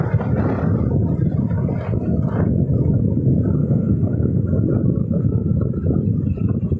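Motor scooter ridden at road speed: wind buffets the microphone in a loud, steady low rumble mixed with the scooter's engine and tyre noise.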